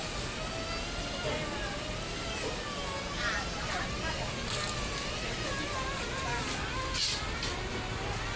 民生市場, Luodong Township - Walking through the traditional market
Walking through the traditional market, Traffic Sound, Indoor market
Sony PCM D50+ Soundman OKM II